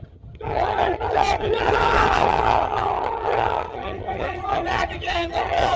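A group of baseball players cheering and yelling together after a run scores, many voices overlapping. It starts suddenly about half a second in.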